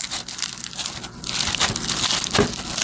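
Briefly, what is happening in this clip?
Hands squeezing floam slime packed with small foam beads, which crunches and crackles densely as the beads press together.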